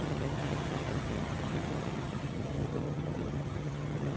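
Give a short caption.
Sea surf breaking and washing over the rocks in a steady rush, with wind buffeting the microphone.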